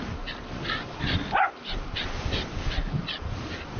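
A dog gives a short rising whine about one and a half seconds in, among a series of short, soft noises.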